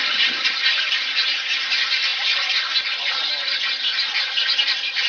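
Din of a nesting egret colony: many birds calling at once in a steady, dense chatter of rapid, overlapping rattling and clacking calls.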